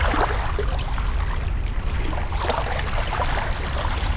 Unnamed Road, Croton-On-Hudson, NY, USA - Beachplay-Croton Point
You are listening to Hudson's playful waves in a cove on Croton Point on a sunny November morning. An intense machine world, despite the great distance, is always palpable.
Westchester County, New York, United States, November 2019